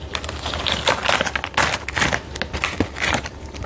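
Foil-lined snack packet crinkling as it is held open and handled, a run of short, sharp, irregular rustles.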